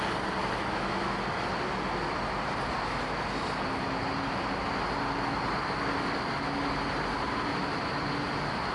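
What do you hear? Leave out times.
Steady drone of semi-truck diesel engines idling and running around a truck-stop lot.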